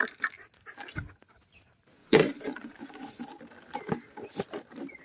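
Dry fallen leaves crunching and rustling underfoot in irregular crackles, with a louder crunch a little over two seconds in.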